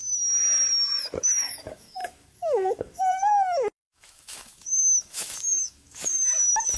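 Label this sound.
dog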